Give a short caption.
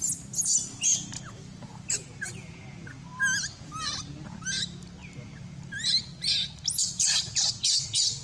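Baby macaque giving distress squeals.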